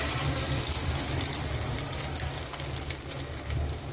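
Egg-dipped beef and potato kabab sizzling in hot ghee in a frying pan, the hiss starting suddenly as it is laid in and going on steadily with scattered crackles.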